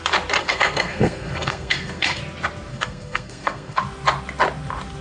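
Irregular light clicks and taps of small hard objects being handled, several a second at uneven spacing.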